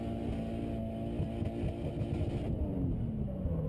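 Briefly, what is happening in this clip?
Nissan Skyline R32's turbocharged RB25DET straight-six, heard from inside the cabin, revving up and down over and over as the car drifts.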